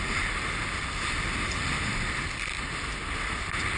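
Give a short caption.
Water rushing steadily along the hulls of a Hobie catamaran under sail, with gusts of wind buffeting the microphone. Now and then there is a short sharp slap.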